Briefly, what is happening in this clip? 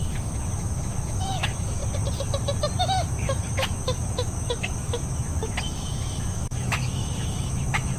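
Marsh ambience.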